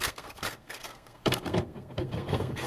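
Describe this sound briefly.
Video cassette recorder mechanism: a run of clunks and clicks over a small motor whirring.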